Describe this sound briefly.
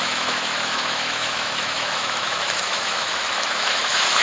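Eels in sauce sizzling and bubbling in a wok as leafy greens are added and stirred in with a spatula: a steady hiss, with a low hum beneath it and a few light knocks.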